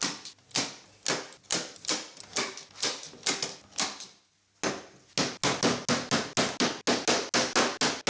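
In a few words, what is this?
staple gun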